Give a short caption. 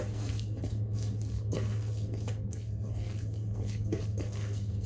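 Raw chicken breast pieces being squeezed and mixed with corn flour by hand in a stainless steel bowl: irregular wet squishing with scrapes against the metal and a couple of sharper knocks, over a steady low hum.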